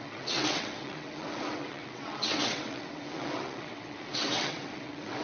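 Paper straw making machine running with a steady hum, broken by a short swishing stroke about every two seconds, three times, as the cutter slices a length off the wound paper tube.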